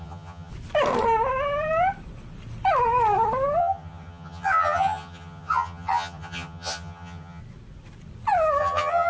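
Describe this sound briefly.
Two small dogs yipping and growling as they play-fight.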